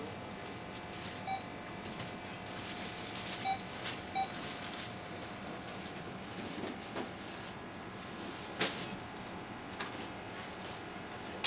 köln, brüsseler str. - small supermarket
evening, small supermarket, entrance area
Cologne, Germany, 1 December 2010